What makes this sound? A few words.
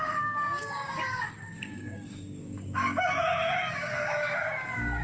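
rooster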